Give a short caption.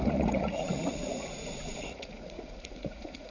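Scuba diver's breathing heard underwater.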